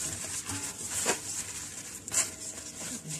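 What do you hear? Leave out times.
Hands handling diced potato cubes in a dark bowl, with light rustling and a few sharp clicks of pieces and fingers against the bowl.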